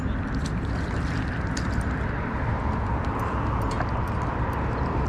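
Ultralight spinning reel being cranked as a crappie is reeled in and swung aboard, giving small scattered clicks over a steady low rumble.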